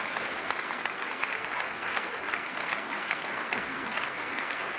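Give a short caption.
Audience applauding steadily without a break, with a few voices heard over the clapping.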